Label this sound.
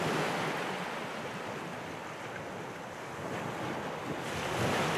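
waves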